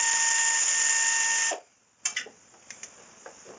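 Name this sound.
air ratchet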